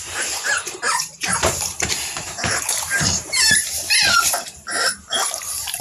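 American bully puppies whimpering and yipping in short high-pitched cries, several in a cluster about four seconds in. Knocks and scuffling sound under the cries as the dogs move about the crate.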